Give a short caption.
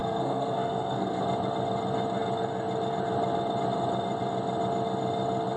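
Electric drive of a Visco Jet tote mixer running at constant speed, a steady hum with a few fixed whining tones, its shaft stirring thick orange juice concentrate.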